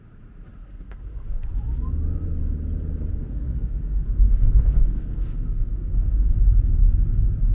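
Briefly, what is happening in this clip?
Low road and tyre rumble inside a Toyota car's cabin as it drives at low speed.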